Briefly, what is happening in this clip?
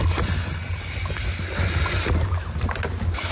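Mountain bike riding fast down a dirt singletrack: tyres rolling over dirt, rocks and roots, and the bike rattling and knocking over the bumps, with wind rumble on the handlebar-mounted camera's microphone.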